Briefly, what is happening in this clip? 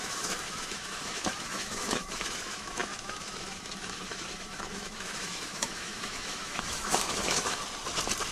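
Commander electric unicycle rolling over a loose gravel dirt trail: a steady rumble from the knobby tyre, with many small crackles and clicks from stones under it and a faint motor whine.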